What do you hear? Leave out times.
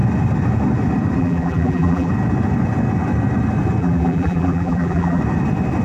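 Aircraft engine running steadily, heard from inside the cabin: a loud, even drone with a few steady whining tones above it.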